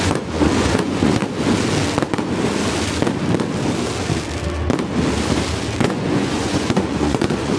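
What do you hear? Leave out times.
Aerial fireworks going off in a dense barrage.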